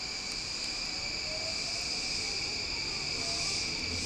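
E235-series electric train pulling out of the station. Its running noise builds gently, with faint motor tones rising in pitch over a steady high whine.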